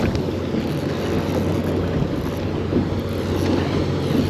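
Wind buffeting the microphone over choppy water slapping against a small boat's hull: a steady low rumble with a few faint knocks.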